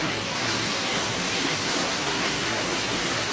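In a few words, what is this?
water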